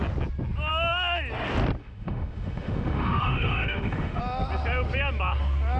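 Two men yelling and laughing on a reverse-bungee catapult ride, their voices wobbling in pitch as they are bounced, with wind rumbling on the microphone.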